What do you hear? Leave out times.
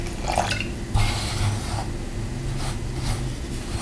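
Wooden spoon stirring corn flour and milk into a crumbly dough in a bowl: soft, irregular scraping and squishing strokes, while milk is poured in.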